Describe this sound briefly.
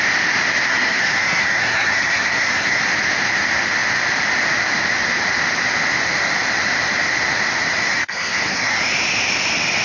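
Muddy flash-flood river rushing through a gorge: a steady, loud noise of water.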